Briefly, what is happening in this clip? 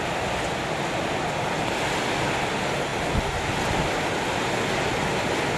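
Heavy typhoon rain pouring steadily onto roofs and concrete, a dense continuous hiss.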